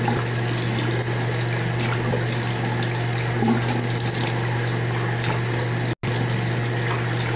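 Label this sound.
faucet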